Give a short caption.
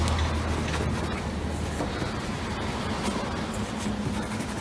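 Fingers rubbing shoe polish into the toe of a navy leather dress shoe: a faint, soft scratchy rubbing with small ticks.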